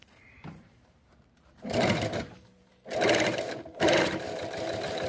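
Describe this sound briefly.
New-Tech GC-0303 walking-foot industrial sewing machine with servo motor, stitching through thick layered material at high speed.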